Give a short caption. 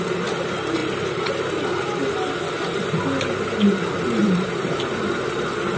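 Steady background hiss with a few faint, scattered clicks as two people eat momos by hand from plates.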